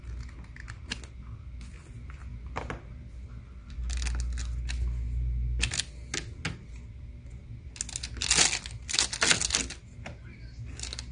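Paper and plastic rustling and crinkling as a pistol case is unpacked, with light clicks and knocks of handling against the hard plastic case. The crinkling is loudest about two-thirds of the way through, and a low rumble runs for a couple of seconds near the middle.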